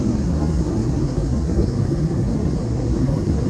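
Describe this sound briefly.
Hot air balloon's propane burner firing in one long continuous burn.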